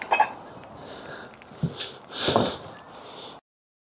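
A few faint clicks and knocks, with a soft rustle about two and a half seconds in, then the sound cuts out to silence.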